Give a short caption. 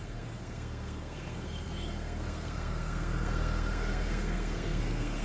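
Steady low rumble of a motor vehicle engine.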